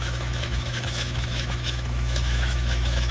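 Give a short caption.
Stir stick mixing glitter-laden epoxy resin in a mixing cup, with faint soft scraping and light ticks against the cup's sides, over a steady low hum.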